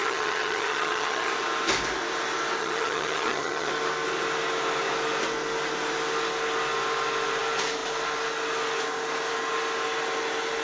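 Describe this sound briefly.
Sencor SVC7020BK robot vacuum cleaner running on a laminate floor: a steady whirr of its suction motor and brushes with a constant hum, and a few brief knocks as it moves along the wall and furniture.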